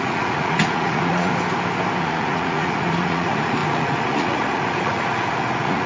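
Steady rumble of idling vehicle engines and street traffic, with a low hum in the first half and one sharp click about a second in.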